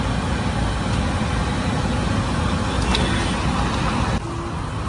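Steady low rumble of roadside street noise, like passing traffic, which drops abruptly in level about four seconds in.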